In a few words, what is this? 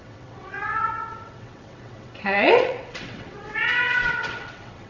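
cat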